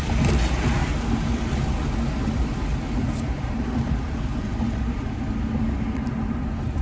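Audi RS3's turbocharged five-cylinder engine, fitted with an Eventuri intake, heard from inside the cabin while driving: a steady low engine and road drone.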